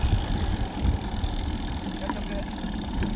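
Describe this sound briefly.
Low wind rumble buffeting the microphone of a camera riding on a moving bicycle, mixed with tyre noise on asphalt.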